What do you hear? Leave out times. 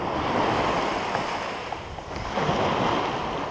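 Small surf waves breaking and washing up a sandy beach, the rush of water rising and falling in three slow swells, with wind on the microphone.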